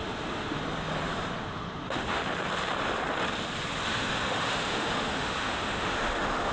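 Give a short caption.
Wakeboard cutting across the water with a steady hiss of spray and wind.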